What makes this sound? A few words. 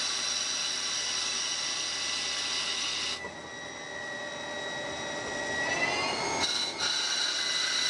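lathe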